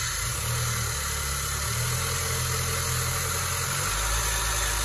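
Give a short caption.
Peugeot 406 engine idling steadily after being restarted from repair work, its running smoothing out as the hydraulic lash adjusters fill with oil.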